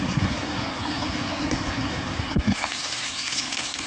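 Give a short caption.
Footsteps on a steep path of loose stones and shale, with occasional knocks, over a steady rush of running water.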